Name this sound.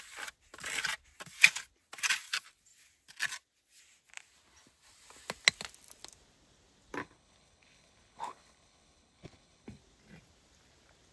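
hand scraping bricks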